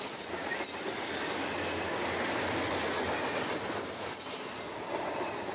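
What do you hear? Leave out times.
Double-stack intermodal train's loaded container well cars rolling past: a steady sound of steel wheels running on the rails, with brief sharp clacks and squeals now and then.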